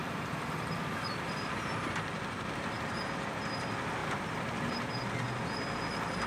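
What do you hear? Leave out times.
Heavy diesel machinery running steadily: a Volvo wheel loader and a Claas tractor working at chopped-maize loading.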